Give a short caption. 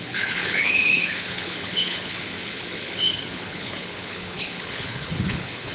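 Birds calling outdoors.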